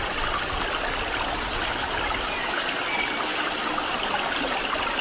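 Steady sound of running water, even and unbroken, with no distinct knocks or calls.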